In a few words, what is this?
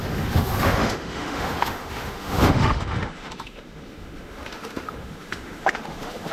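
water splashing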